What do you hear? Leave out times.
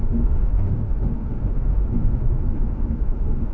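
Steady low road and engine noise of a car at highway speed, heard from inside the cabin through a dashcam microphone.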